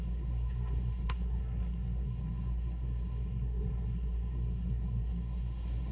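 A steady low electrical-type hum throughout, with faint sniffing at an open e-liquid bottle in a few separate breaths in. Two small clicks come about half a second in.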